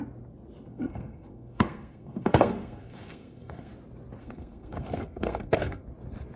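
Hands working a rubber breather line loose on a Briggs & Stratton Intek engine: a handful of short clicks and scrapes of rubber and plastic, the loudest about two seconds in, with quiet between.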